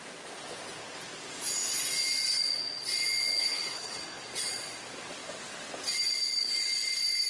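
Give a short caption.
Union Pacific intermodal train of double-stack container cars and trailer flatcars rolling past, with a steady rumble of wheels on rail.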